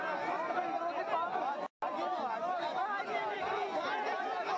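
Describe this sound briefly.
A dense crowd talking all at once, many voices overlapping into a steady babble.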